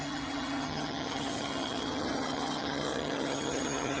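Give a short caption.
Electric hand mixer running at a steady speed, its twin beaters whisking batter in a glass bowl: a continuous motor hum with an even whir over it.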